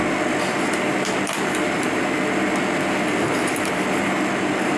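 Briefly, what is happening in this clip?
Steady hum of kitchen ventilation running throughout, with a few light clicks and taps from knife work on a plastic cutting board as a fish is filleted.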